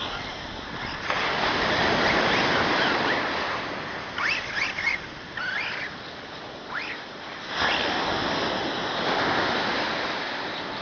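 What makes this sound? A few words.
surf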